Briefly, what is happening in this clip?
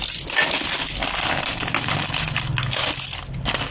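A thin clear plastic packaging bag is crinkled and rustled as it is handled, giving a continuous rustle full of small crackles.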